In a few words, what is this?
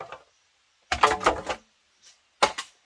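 wood chopping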